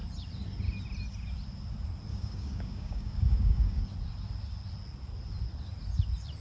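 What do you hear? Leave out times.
Wind rumbling on a phone microphone in open pasture.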